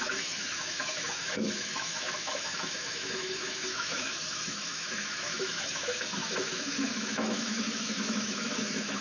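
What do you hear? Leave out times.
Dishes clinking and clattering.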